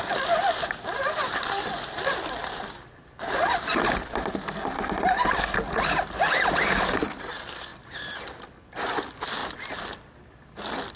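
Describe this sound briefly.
Redcat Gen7 radio-controlled crawler driving in stops and starts, its electric motor and geared drivetrain whining in short bursts mixed with scraping and crunching from the tyres and chassis.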